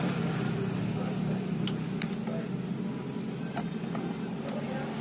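Low steady hum of an engine running in the background, with a few light clicks about two and four seconds in.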